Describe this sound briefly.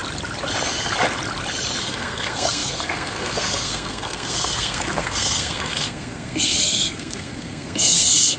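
Water trickling and sloshing.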